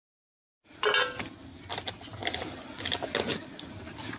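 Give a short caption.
Light metal clicks and knocks of a large aluminium cooking pot (degchi).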